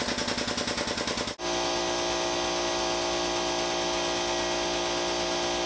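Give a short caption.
Air-over-hydraulic ram jack's air pump running as it drives the ram that turns the tube bender's die and bends the tubing.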